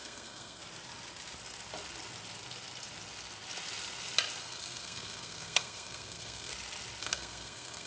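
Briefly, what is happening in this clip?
Spiced masala gravy sizzling in oil in a non-stick frying pan as chicken pieces are added and stirred in.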